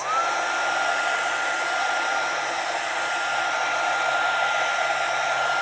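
Wagner HT400 heat gun switched on and blowing steadily: its motor spins up in the first half second to a steady whine over a constant rush of air. It is being passed over freshly poured epoxy resin to pop the surface bubbles.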